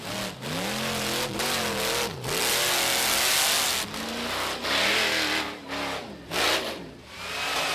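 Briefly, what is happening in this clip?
Rock bouncer buggy engine revving hard over and over.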